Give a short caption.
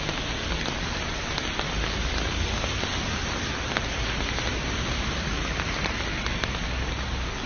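Steady rain pelting on pavement, with a low rumble of distant traffic underneath that swells and fades.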